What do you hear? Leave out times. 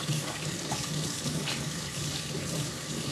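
Kitchen tap turned on and running steadily into the sink.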